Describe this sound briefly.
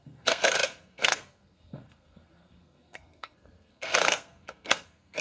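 Cordless drill/driver running in a series of short trigger bursts as it works the bolts of a motorcycle rear sprocket.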